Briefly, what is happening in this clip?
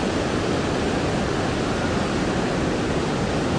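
Steady rush of a river pouring over rocky falls and shallows.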